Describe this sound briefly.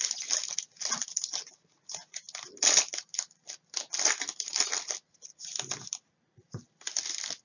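Foil wrapper of a trading-card pack crinkling and tearing as it is ripped open and the cards are pulled out.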